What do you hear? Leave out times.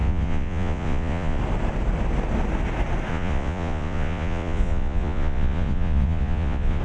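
Torrential typhoon rain pouring down as a steady loud rush, with a low rumble of gusting wind on the microphone.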